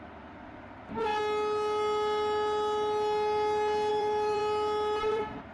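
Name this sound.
train horn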